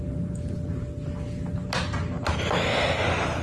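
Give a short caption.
Steam iron working on fabric.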